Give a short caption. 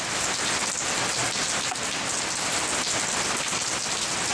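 Heavy rain falling steadily on leafy foliage: a dense, even hiss made of countless fine drop patters.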